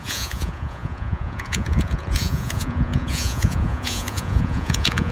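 Aerosol spray paint can spraying black paint in several short hissing bursts, each under half a second, with a few sharp clicks between them.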